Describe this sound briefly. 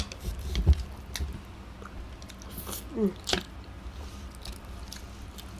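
Chewing of chow mein noodles eaten with chopsticks, with scattered small clicks and three dull thumps.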